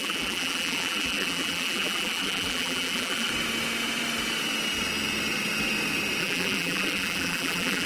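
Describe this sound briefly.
Electric food processor kneading a flour and gram-flour dough.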